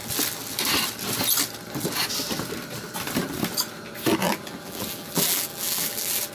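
Plastic packaging bag crinkling and rustling in irregular bursts as hands handle a Tatung electric rice cooker's metal inner pot in a cardboard box, with a few light knocks of the pot against the box.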